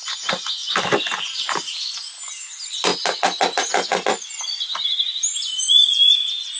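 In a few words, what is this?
cardboard box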